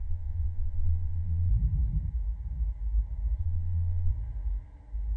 Klaipėda, Lithuania, pier's metallic
contact microphones upon a metallic construction on a pier
5 May 2016, 17:35